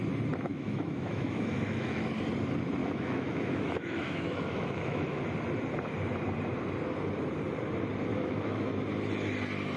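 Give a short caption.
Motorcycle engine running under way, heard from the rider's seat, with wind on the microphone.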